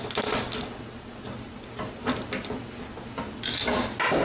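Screwdriver working a screw out of a PC case's top panel. Light ticks come in a cluster at the start and again near the end, with a louder knock about four seconds in.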